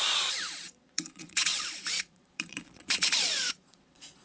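Power drill-driver running in three short bursts, its motor pitch sliding within each, as it backs out the Phillips-head screws holding the woofer to the speaker's front baffle.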